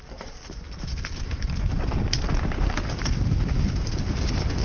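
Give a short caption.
Wind buffeting the action camera's microphone and the rattle of a YT Capra enduro mountain bike riding fast down a rocky trail.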